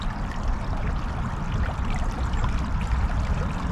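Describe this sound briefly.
River water flowing steadily: a continuous rush and babble of running water with fine splashes throughout.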